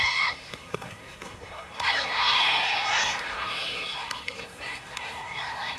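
A softball bat strikes the ball with a sharp crack about one and a half seconds in, and shouting and cheering from many voices breaks out at once and carries on.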